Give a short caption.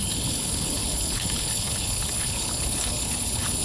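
A few faint, light clicks of small bolt pieces being worked into a Lyne Holy Rail bottle-cage rail. Behind them is a steady high-pitched drone of insects.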